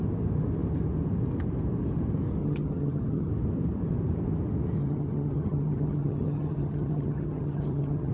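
Steady, loud low rumble of a jet airliner, heard from inside the cabin.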